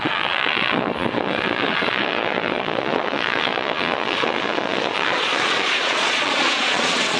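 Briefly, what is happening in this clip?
Boeing 737-800's twin turbofan engines on final approach, passing low directly overhead.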